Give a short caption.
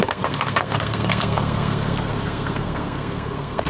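A car tyre slowly rolling over and crushing things, plastic drink bottles among them.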